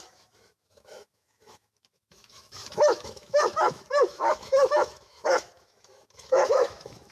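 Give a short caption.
Dog barking in short volleys, over and over.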